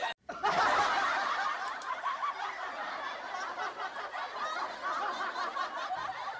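Many people laughing together in a dense, continuous laugh that starts after a brief break about half a second in.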